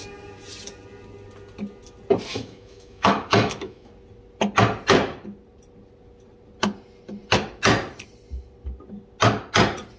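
Wooden mallet striking a bench chisel, driving it into the laminated wood of a boat stem to cut a beveled rabbet. Sharp blows come mostly in quick pairs, about every two seconds.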